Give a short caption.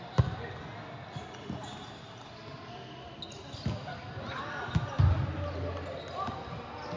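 Volleyball rally in a large sports hall: the ball is struck and lands with several sharp slaps and thuds.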